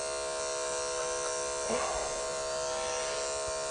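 Electric pet grooming clippers running with a steady buzz as the blade works through matted fur between a dog's paw pads.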